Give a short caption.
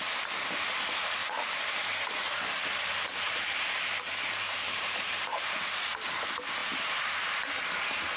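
Chopped brinjal and tomato pieces sizzling in oil in an aluminium kadai, a steady hiss.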